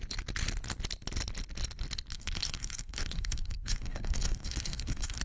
Sound effects > Objects / House appliances
Subject : Handling noises of a Fidget toy, a infinity cube thing. Date YMD : 2025 06 08 Location : Albi 81000 Tarn Occitanie France. Indoors Hardware : Tascam FR-AV2, Rode NT5. Weather : Night time Processing : Trimmed in Audacity.